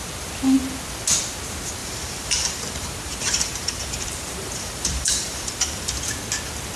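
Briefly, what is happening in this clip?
Scattered light clicks and taps.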